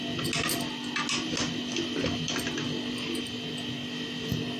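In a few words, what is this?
tongs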